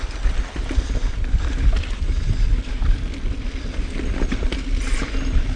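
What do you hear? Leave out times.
Intense Tracer mountain bike ridden down a dusty dirt singletrack: wind rumbling on the camera microphone over the hiss of tyres on loose dirt, with small clicks and rattles from the bike.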